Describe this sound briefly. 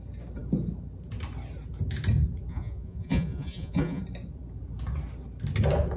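Light, scattered handling sounds of tape and paper being worked around a stainless steel jar on a tabletop.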